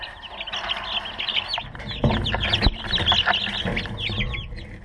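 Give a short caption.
Rhode Island Red chicks peeping constantly, many short high cheeps overlapping.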